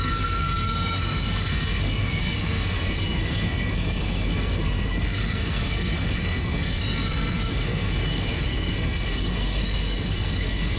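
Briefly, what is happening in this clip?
Passenger train running along the track.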